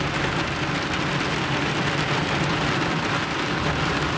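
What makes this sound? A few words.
rain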